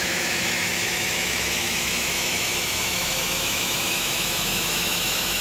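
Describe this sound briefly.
A 2020 Ford Explorer ST's twin-turbo V6 pulls at full throttle on an all-wheel-drive chassis dyno, together with tyres spinning on the rollers: a loud, steady rush whose whine rises slowly in pitch as the revs climb.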